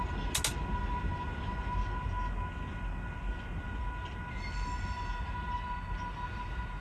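Train rolling by: a steady low rumble with a thin steady high tone over it. A sharp double click about half a second in.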